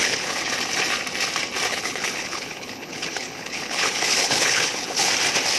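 Clear plastic wrap crinkling and crackling as it is pulled and torn off a cardboard toy box.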